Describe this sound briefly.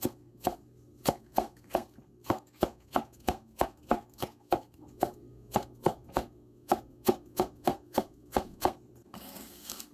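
Knife and cleaver chopping kohlrabi on a wooden cutting board.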